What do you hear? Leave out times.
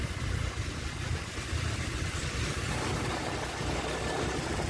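Riding through busy city motorbike traffic: wind rumbles on the microphone over the running engines of the motorbikes around.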